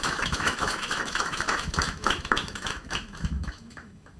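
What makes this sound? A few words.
applause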